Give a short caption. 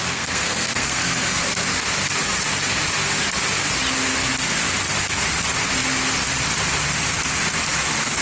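Steady rain falling on wet concrete pavement, an even hiss with scattered sharp drop ticks, over a low hum.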